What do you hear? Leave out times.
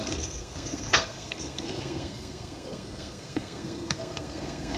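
Plastic weaving wire rustling and clicking as it is threaded and pulled through the rim of a woven plastic-wire basket. A few sharp clicks and taps stand out.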